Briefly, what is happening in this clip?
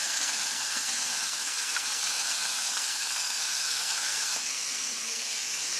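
Steady hiss of rainwater falling and running over rock, even throughout.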